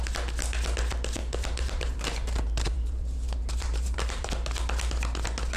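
A tarot deck shuffled by hand: rapid, crisp card clicks and flicks, thinning out a little past the middle and picking up again near the end.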